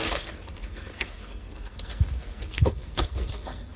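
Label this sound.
plastic bag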